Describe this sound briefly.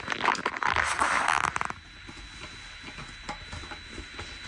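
Handling noise.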